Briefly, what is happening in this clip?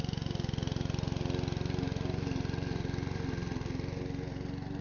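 Honda petrol walk-behind rotary lawn mower running steadily as it cuts grass.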